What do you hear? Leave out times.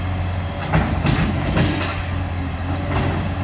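Liebherr 946 hydraulic excavator's bucket scraping and crunching through brick and stone rubble.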